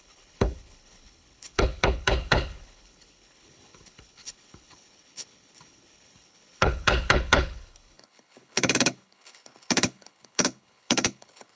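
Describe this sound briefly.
Wood being struck with a tool: a few scattered knocks and two short flurries of blows.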